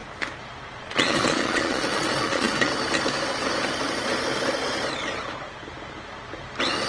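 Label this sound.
food chopper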